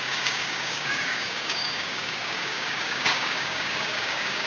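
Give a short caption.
Steady street background noise with a few sharp knocks or clicks.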